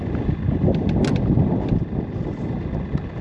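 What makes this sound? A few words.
wind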